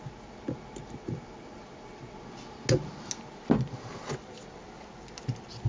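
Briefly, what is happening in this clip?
Pliers working steel split pins on a motorcycle foot peg bar, bending the pin legs over.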